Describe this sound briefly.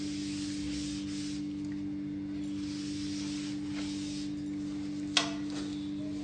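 A tissue or cloth rubbing over the non-stick plate of an electric roti maker, a rough hiss that swells and fades with the strokes, over a steady low hum.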